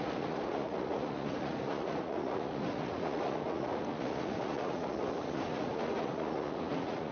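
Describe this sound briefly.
Electric passenger train passing at speed close by, a loud steady rumble with wheel clatter on the rails.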